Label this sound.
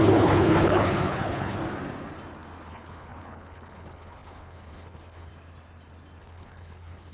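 train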